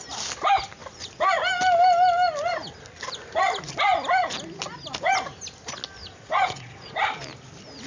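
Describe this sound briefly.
Rooster crowing.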